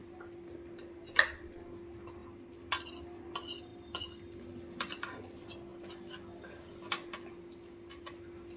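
Metal forks clinking and scraping on plates while eating, in irregular light clicks, the sharpest about a second in. A faint steady hum runs underneath.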